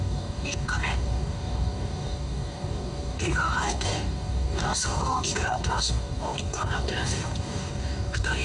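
A person whispering softly in short phrases with pauses between them, over a faint steady hum.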